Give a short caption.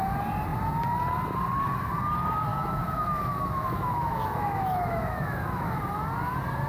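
A siren wailing.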